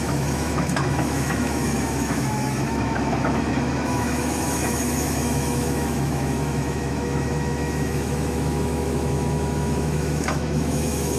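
Case 81P excavator running steadily under load with a steady high whine as it works an uprooted tree stump. A few sharp metal knocks come about a second in and near the end.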